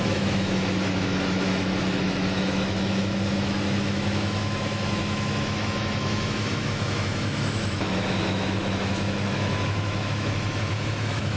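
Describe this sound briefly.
Dutch Dragon EC9045 tractor-PTO-driven wood chipper running steadily under load as branches are fed in, a loud continuous mechanical drone with the tractor engine beneath it.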